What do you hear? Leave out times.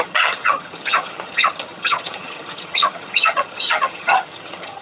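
Chukar partridges calling.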